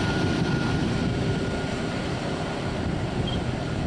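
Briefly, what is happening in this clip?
Wooden center-console powerboat's inboard Yanmar diesel running at speed.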